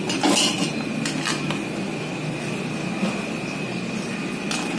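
Pot of lobster soup boiling on the stove with a steady bubbling hiss and a faint steady high tone. A few light clicks and knocks of kitchen utensils or a board against the pot and counter come through, the loudest about half a second in.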